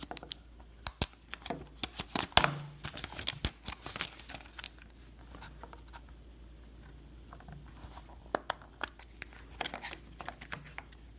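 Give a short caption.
Apple EarPods' hard clear plastic case and inner plastic cord holder being pried open and handled: irregular clicks, snaps and crinkles of plastic, coming in clusters.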